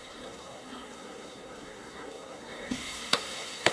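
Two sharp knocks about half a second apart near the end, over faint background voices.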